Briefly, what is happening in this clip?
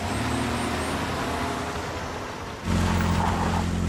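Cars driving up a rough gravel track, the engine sound building as they approach.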